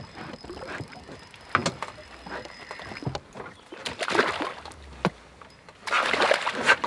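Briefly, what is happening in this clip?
Water splashing and sloshing around a small boat, in two bursts.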